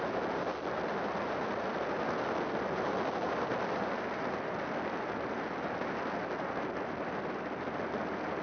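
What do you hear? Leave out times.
Wind rushing over a motorcycle-mounted microphone at road speed, with the motorcycle's engine running underneath.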